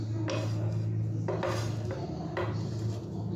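A spatula knocking and scraping against a nonstick frying pan while stirring sugar that is melting dry into caramel: five sharp knocks, roughly one a second, over a steady low hum.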